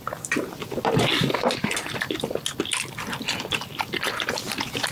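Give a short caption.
Close-up chewing and biting of chicken shawarma wraps, with many short wet mouth clicks and smacks throughout.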